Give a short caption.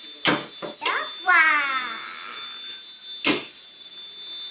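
About a dozen sharp knocks at irregular intervals.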